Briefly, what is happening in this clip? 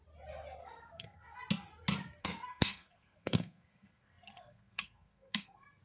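Hands fitting a metal drill chuck and chuck key onto an electric motor's shaft.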